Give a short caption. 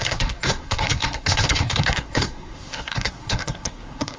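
Typing on a computer keyboard: quick runs of keystrokes.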